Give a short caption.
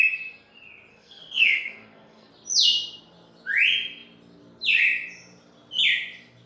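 Caged red-cowled cardinal (galo-de-campina) singing continuously.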